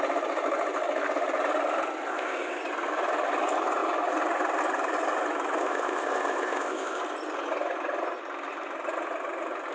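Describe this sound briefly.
Diesel engines of a JCB backhoe loader and a farm tractor running steadily with a rattling clatter.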